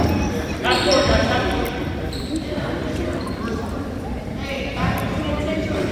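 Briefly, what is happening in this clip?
Basketball bouncing on a hardwood gym court during a game.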